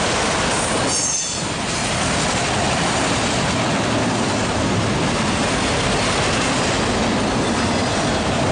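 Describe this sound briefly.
Freight train of enclosed autorack cars rolling past: a steady rumble and clatter of steel wheels on the rails, with faint high squeals from the wheels.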